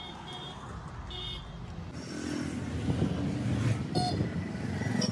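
Street traffic: motorcycle and car engines passing close by, getting louder from about one and a half seconds in.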